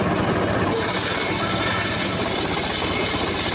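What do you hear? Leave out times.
Homemade bench circular saw ripping teak timber.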